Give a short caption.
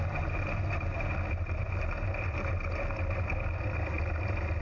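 Florida Spec Modified (slingshot) dirt race car's engine running steadily as the car laps the oval, heard from inside the cockpit, its pitch shifting slightly.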